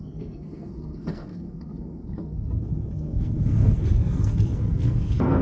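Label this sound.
boat engine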